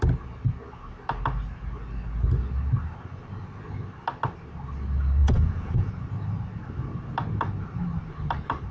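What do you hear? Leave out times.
Scattered sharp clicks of a computer mouse and keyboard keys, a few at a time with pauses between.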